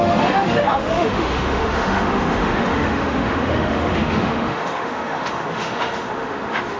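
City street traffic noise with a low rumble and indistinct voices. The rumble drops away a little past halfway.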